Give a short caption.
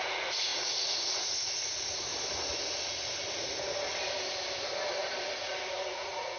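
An ÖBB Nightjet sleeper train's coaches passing through the station without stopping: a loud, steady rush of wheels on the rails and air.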